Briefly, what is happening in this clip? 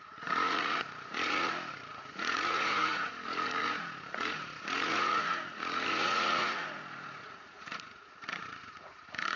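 BSE J1 enduro motorcycle engine being ridden hard.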